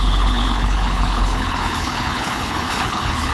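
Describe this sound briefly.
Tata 3118C heavy multi-axle truck's diesel engine running as the truck drives up and passes close by, growing steadily louder.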